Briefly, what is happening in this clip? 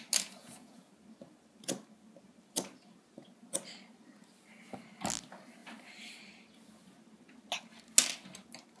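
Irregular taps, knocks and scrapes of a small plastic digging tool on a hard clay dinosaur-excavation egg, which knocks against the tabletop.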